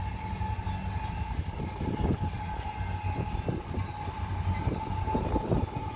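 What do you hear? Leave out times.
Freight train with diesel locomotives approaching and passing.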